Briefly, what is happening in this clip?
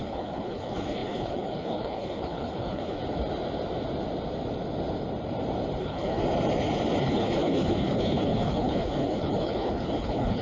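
Ocean surf washing against a rock ledge, with wind on the microphone.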